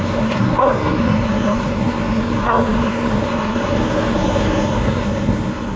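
Steady street noise, with two short pitched calls about two seconds apart.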